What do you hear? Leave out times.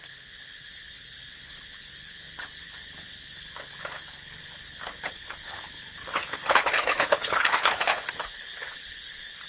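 A steady high-pitched insect chorus.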